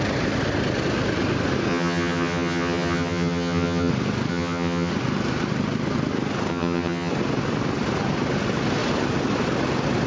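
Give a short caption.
The four Pratt & Whitney R-2800 radial piston engines of a Douglas DC-6A running steadily on the ground, propellers turning: a deep, even drone.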